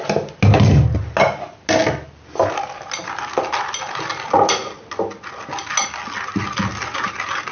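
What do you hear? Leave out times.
A spatula scraping and pressing blended lemon pulp in a stainless-steel mesh sieve.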